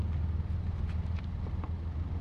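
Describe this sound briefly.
A steady low engine drone, with faint scattered clicks over it.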